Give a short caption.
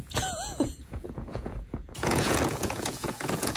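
A series of knocks and thunks.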